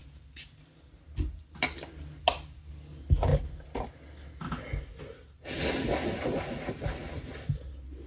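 A few light clicks and knocks from handling a glass perfume bottle. About five and a half seconds in comes a long sniff of about two seconds as the freshly applied fragrance is smelled on the skin, followed by a shorter sniff near the end.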